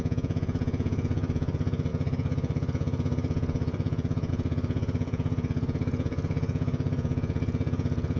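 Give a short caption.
Engine of a motorised outrigger boat (bangka) running steadily under way, with a fast, even chugging pulse.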